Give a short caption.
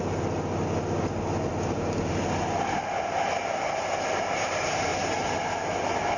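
KTR700 diesel railcar heard from inside the cabin, its engine running steadily under way with the rumble of wheels on rail.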